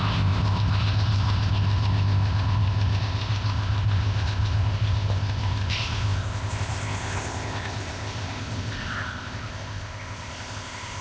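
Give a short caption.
Diesel locomotive at the rear of a loaded coal train, its engine a steady low drone that fades gradually as it moves away. A thin steady high tone sits above the drone.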